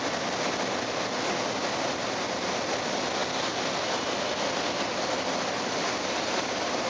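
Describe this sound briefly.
Steady rumble of a ferry's engines and churning propeller water, heard on deck, with a faint constant hum underneath.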